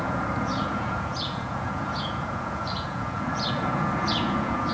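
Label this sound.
bird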